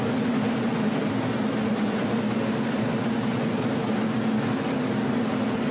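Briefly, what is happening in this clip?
Loud, steady mechanical roar with a constant low hum, unchanging throughout, like a large motor or blower running.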